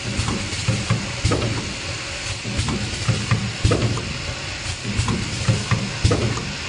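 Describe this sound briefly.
Automatic alcohol prep pad making machine running: a steady mechanical clatter and hiss, with regular knocks from its sealing and cutting stations as they cycle.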